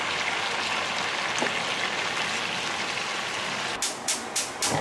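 Saucepan of water at a rolling boil, a steady bubbling hiss. About four seconds in, a gas stove burner's igniter starts clicking rapidly, about four clicks a second.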